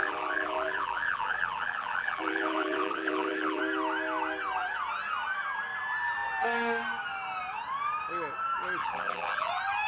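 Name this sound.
siren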